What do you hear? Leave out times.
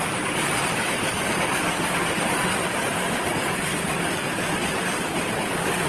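Freight train of covered goods wagons rolling past at close range: a steady, loud noise of steel wheels on rail.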